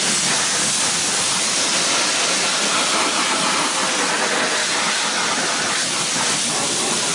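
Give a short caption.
Kranzle K7 pressure washer jet blasting water onto a car's tyre and wheel arch, a steady hiss and splatter as it rinses off the pre-foam and loose mud.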